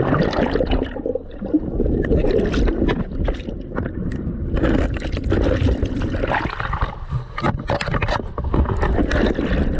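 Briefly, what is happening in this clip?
Turbulent water sloshing and gurgling, dense with small clicks and knocks.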